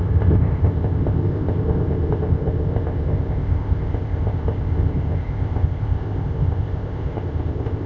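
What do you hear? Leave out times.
Steady rumble of an Amtrak passenger train running at speed, heard from inside a car.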